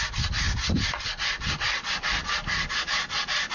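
Sanding a birch wooden spoon by hand with a sanding block fitted with AbraNet abrasive mesh: quick, even back-and-forth rubbing strokes, several a second, with a few dull knocks about half a second in.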